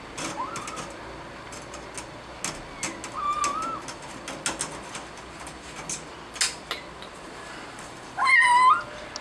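A kitten meowing a few times, faint short high-pitched meows, then a louder meow near the end. Scattered faint clicks between the calls, one sharper click a little past two-thirds of the way through.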